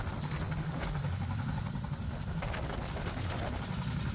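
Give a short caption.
CH-47 Chinook tandem-rotor helicopter running with its rotors turning, a loud, steady, fast low beat of the blades over the turbine noise.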